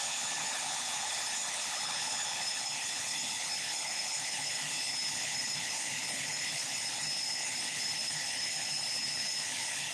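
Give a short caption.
Handheld hair dryer running steadily, blowing hair dry: a constant airflow noise with a high motor whine.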